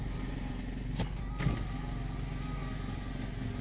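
Car engine idling, heard from inside the cabin as a steady low hum, with a couple of light taps between one and two seconds in.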